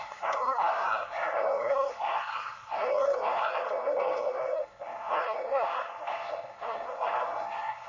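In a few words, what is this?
hound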